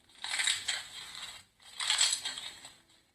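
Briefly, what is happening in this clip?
Iceberg slime crackling and crunching as hands squeeze and fold it.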